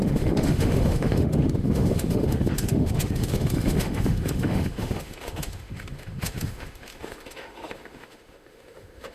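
Mountain bike riding down a rocky dirt trail: wind rumble on the microphone mixed with the clatter and rattle of the tyres and bike over stones. The rumble drops away about five seconds in, leaving scattered clicks and rattles.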